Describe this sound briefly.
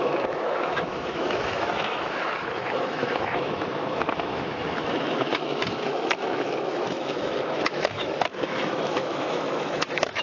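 Skateboard wheels rolling over rough, worn concrete.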